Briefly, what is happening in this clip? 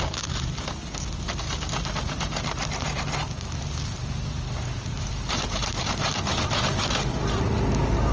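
Wood fire crackling under a wire grill, with scattered sharp clicks and pops. Crows caw faintly in several short series of repeated calls.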